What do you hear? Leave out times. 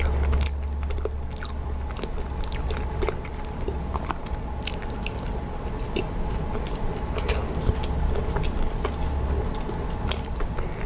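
Close-miked chewing of soft taro-paste and black glutinous rice cake, with many short clicks from a plastic spoon scraping the plastic cup, over a steady low hum.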